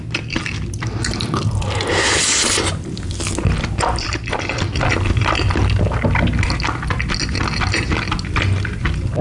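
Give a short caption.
Close-miked wet eating sounds: a wooden spoon scraping and scooping meat from a king crab's shell, with moist chewing and lip smacks. These come as a dense run of small, irregular clicks and squelches.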